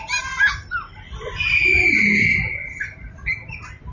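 A young child's high-pitched squeal, held for about a second and a half and falling slightly in pitch, after a few short squeaky vocal sounds.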